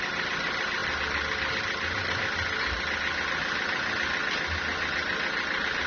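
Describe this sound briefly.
Stationary engine of a band sawmill running steadily, driving the saw through belts and pulleys, with a steady high whine over the engine's low pulsing.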